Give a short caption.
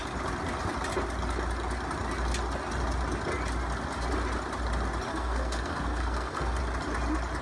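Caterpillar Siamese Twin D8 crawler's diesel engines running steadily as the machine drives off under way, with many short sharp clanks scattered over the engine drone.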